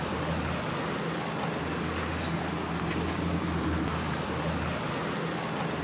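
Steady outdoor street noise on a handheld camera: a continuous low hum and rumble with an even hiss over it and a few faint ticks.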